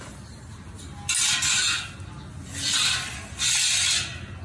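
Metal scraping on the rim of a spoked motorcycle wheel spinning in a truing stand, as a metal rod held against the rim rubs the spots where it runs out of true. There are three scrapes of about half a second each; the first and loudest starts with a sharp clink.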